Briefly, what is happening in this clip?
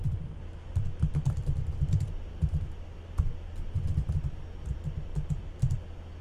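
Typing on a computer keyboard in short bursts of quick keystrokes, with pauses between them.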